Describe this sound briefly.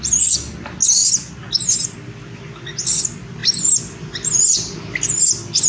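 Baby macaque's distress cries.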